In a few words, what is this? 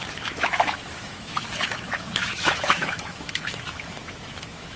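water splashing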